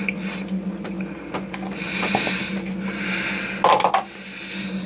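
Slow breaths through the nose, then a short, loud burst about four seconds in: spitting tobacco juice from a dip of snuff into a plastic spit bottle.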